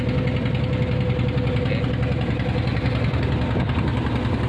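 Small fishing boat's engine running steadily, a loud continuous low chugging with a fast even beat.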